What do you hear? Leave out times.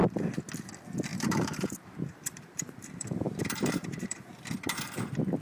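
Coins being fed into a pay-and-display parking meter's coin slot, with scattered clicks and clinks from the machine, over loud, irregular rumbling noise. The meter is rejecting the coins and sending them back.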